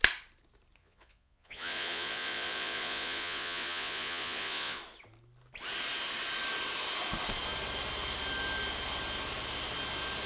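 Dyson V11 Outsize cordless stick vacuum running with its motorised cleaner head and brush bar spinning: a steady motor whine starts about one and a half seconds in, winds down gradually about three seconds later, then starts again and keeps running, with a low rumble joining it partway through. A sharp click comes just under half a second in.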